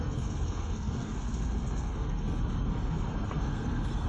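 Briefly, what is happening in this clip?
Steady low background rumble with a few faint ticks scattered through it.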